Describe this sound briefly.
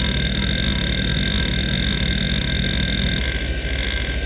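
Seagate ST3491A 427 MB hard drive running, its spindle motor whining steadily while the head actuator sweeps back and forth across the platters in rapid, continuous seeks, giving a grinding, rhythmic chatter.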